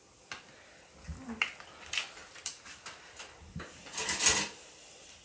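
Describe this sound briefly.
Wooden spoon stirring a dough of flour, eggs and melted butter in a plastic bowl: faint scrapes and taps.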